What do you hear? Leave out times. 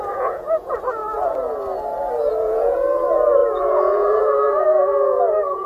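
A pack of gray wolves howling together, a loud chorus of many overlapping voices gliding up and down in pitch: a pack's group howl after winning a territory fight.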